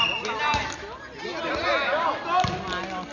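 Light air volleyball struck by hands: a sharp slap about half a second in and a louder one just before the end as a player passes the ball up. People are talking over it.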